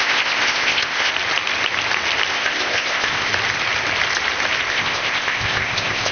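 A large stadium crowd of football supporters applauding steadily, many hands clapping at once.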